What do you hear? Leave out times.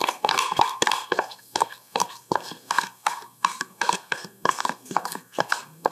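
A utensil scraping and knocking against a bowl as a soupy peanut-butter mix is scraped out onto grain feed.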